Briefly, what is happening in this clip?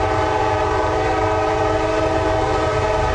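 Nathan K5LA five-chime horn on a CSX GE Dash 8-40CW freight locomotive blowing a long series of blasts, broken by brief gaps, over the low rumble of the passing train.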